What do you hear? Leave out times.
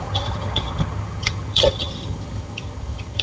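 Small metallic clicks and ticks as a drum brake shoe's top return spring is stretched into place with a welding-wire puller.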